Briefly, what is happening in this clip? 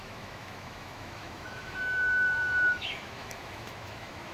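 Sunbittern calling.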